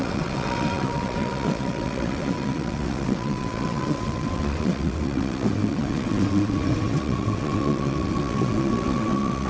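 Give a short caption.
Steady running noise of a moving passenger train, heard from aboard, with a faint whine that rises slowly in pitch.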